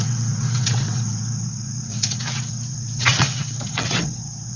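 Dry brush and briar stems crackling and snapping as a tire is wrestled out of the undergrowth. There are a handful of sharp cracks, the loudest just over three seconds in, over a steady low hum.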